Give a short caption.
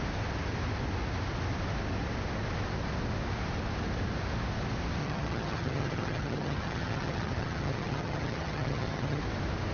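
Cessna 172's engine and propeller running steadily in flight on approach, a constant drone under an even rush of air.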